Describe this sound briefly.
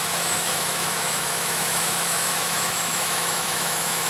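Peterson 5000H whole-tree chipper running: a steady machine drone made of several low hum tones under a high hiss.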